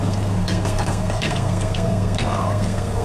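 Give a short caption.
Semolina and potato squares deep-frying in hot oil in a kadai, sizzling and crackling steadily.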